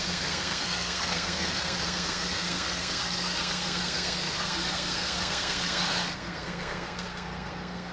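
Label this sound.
circular saw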